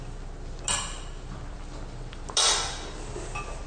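Kitchenware clinking as a spatula and a stainless steel mixing bowl are handled over a ceramic ramekin: two sharp knocks about a second and a half apart, the second louder with a short metallic ring.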